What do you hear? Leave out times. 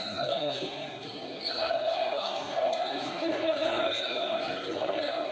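A basketball bouncing on a hardwood gym floor as it is dribbled, under a steady din of crowd and player voices and shouts echoing through a large gym.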